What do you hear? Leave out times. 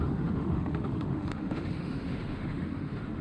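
Cabin noise of a Boeing 777 with Pratt & Whitney PW4090 engines slowing on the runway after touchdown: a steady rush of engines and wheels on the wet runway that grows gradually quieter as the plane slows.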